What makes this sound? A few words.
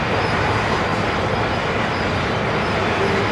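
coal train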